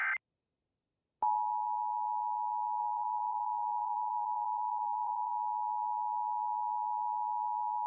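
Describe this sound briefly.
Emergency Alert System alert.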